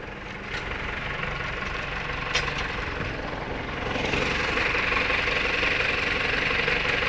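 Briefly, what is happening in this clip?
Tractor engine running steadily, heard from the driver's seat.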